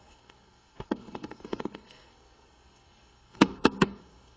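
A quick run of light clicks about a second in, then three sharp taps in quick succession near the end.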